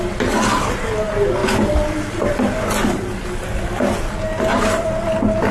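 A wooden spatula stirring and tossing penne pasta in a metal pan, with irregular knocks and scrapes as it strikes the pan.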